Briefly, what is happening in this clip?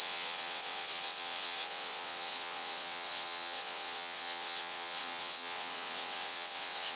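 Steady insect chorus: a continuous high-pitched trilling in two close pitches, cricket-like, that runs without a break.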